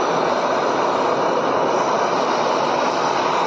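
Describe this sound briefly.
MAPP gas hand torch burning steadily, its flame playing on a copper pipe joint at an AC compressor stub to heat it for brazing.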